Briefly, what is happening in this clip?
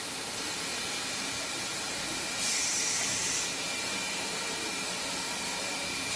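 1995 Fadal 4020HT vertical machining center's axes traversing under servo drive.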